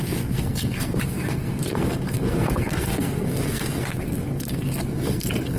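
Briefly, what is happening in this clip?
Close-miked chewing of egg salad with lettuce, chicken and boiled egg: wet mouth clicks and smacks with crunching of lettuce, coming irregularly throughout. A steady low hum runs underneath.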